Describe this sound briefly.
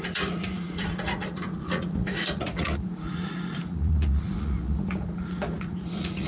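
Small metallic clicks and ticks of a furnace flame sensor being fitted back onto its burner bracket and its screw turned in with a screwdriver.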